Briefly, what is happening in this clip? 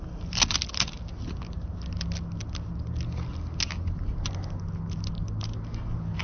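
Irregular sharp clicks and crunches over a low steady hum.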